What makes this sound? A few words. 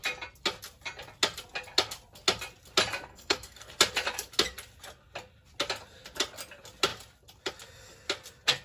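spring compressor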